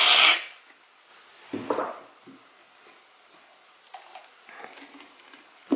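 Aerosol foam can spraying foam into a plastic bowl, a steady hiss that cuts off just under half a second in. After that come only small handling sounds, and a voice starts near the end.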